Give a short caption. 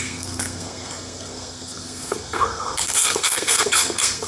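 Close-up eating of a seafood boil.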